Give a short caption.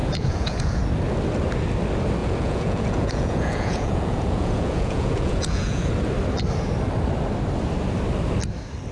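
Steady rush of fast, churning river water in a dam's tailwater, with wind noise on the microphone. A few short, sharp clicks sound at irregular intervals over it.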